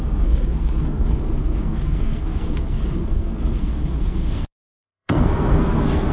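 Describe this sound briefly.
Steady low rumble of a vehicle cabin on the move, picked up on a phone's microphone, with no speech.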